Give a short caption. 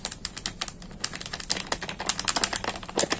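A small packet of baking powder crinkling in the hand as it is squeezed and shaken out, in quick irregular crackles and clicks.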